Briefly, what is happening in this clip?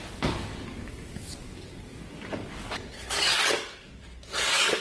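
A sharpened kitchen knife rubbing along a belt strop loaded with green polishing compound.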